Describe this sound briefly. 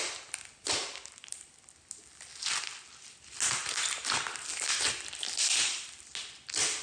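Hands squeezing, folding and poking a large mass of slime with glitter and small beads mixed in, making wet crackling squishes and pops of trapped air.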